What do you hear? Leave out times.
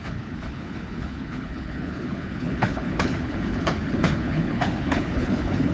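PKP Intercity EP07 electric locomotive and its passenger coaches passing.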